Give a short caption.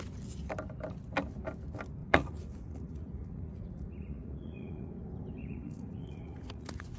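A deck of cards being shuffled by hand: a long run of rapid, light clicking as the cards slap together.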